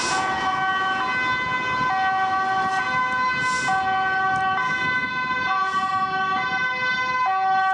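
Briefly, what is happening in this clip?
Dutch ambulance two-tone siren sounding on an urgent run, its pitch switching back and forth between two notes over road traffic noise.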